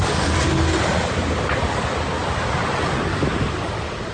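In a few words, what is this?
road traffic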